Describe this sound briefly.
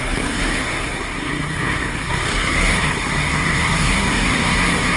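Yamaha WR450F's single-cylinder four-stroke engine revving up and down as the dirt bike is ridden over a rocky, leaf-covered trail.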